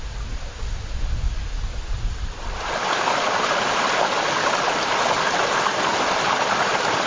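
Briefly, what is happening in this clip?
Small rocky woodland stream rushing and splashing over rocks and little cascades.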